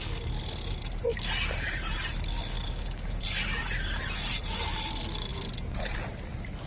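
Spinning reel being cranked in a few spells of a second or two, faint, as a hooked sturgeon is played on the rod.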